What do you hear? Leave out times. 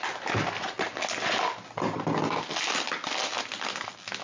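Foil blind-box bag crinkling and crackling in the hands as it is handled and opened, in a dense irregular stream.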